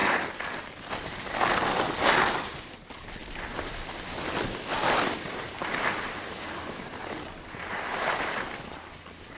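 Skis scraping and carving over packed, chopped-up piste snow, a hiss that swells with each turn every second or two, with wind rushing over the microphone.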